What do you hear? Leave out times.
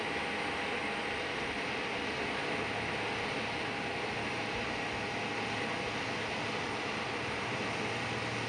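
Bombardier DHC8-Q400 twin turboprop running at high power for takeoff: a steady engine and propeller noise with a constant hum tone.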